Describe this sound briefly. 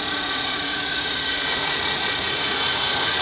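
450-size electric RC helicopter hovering: a steady high-pitched motor whine over the rotor buzz, shifting in pitch and loudness as it is manoeuvred.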